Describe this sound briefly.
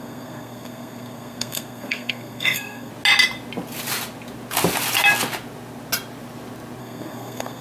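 Metal fork and knife clinking and scraping against a ceramic baking dish while cutting into a baked lasagna.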